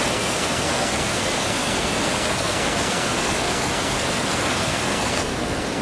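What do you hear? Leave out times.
Loud, steady rush of a waterfall and its river tumbling through a rocky gorge; the sound shifts abruptly in loudness and tone a few times.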